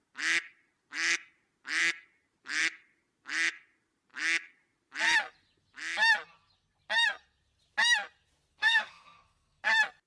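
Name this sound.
duck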